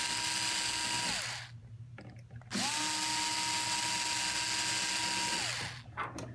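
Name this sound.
cordless drill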